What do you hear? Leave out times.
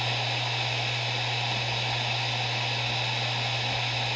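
Maxtor MaXLine Plus II 7Y250M0 7200 RPM hard drive spinning steadily at full speed: a constant low hum with an even airy hiss, unchanging throughout.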